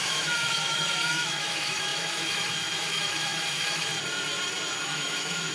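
Electric drill running steadily, its oversized bit boring into a wine bottle's cork and shredding it into shavings. The motor's note drops a little about one and a half seconds in.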